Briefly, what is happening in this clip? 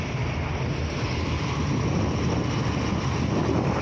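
Pakistan Railways GEU40 diesel-electric locomotive idling at the platform.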